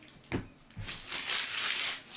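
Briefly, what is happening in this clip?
Hands crumpling and scrunching white wrapping: rustling and crinkling in stretches, broken by brief pauses.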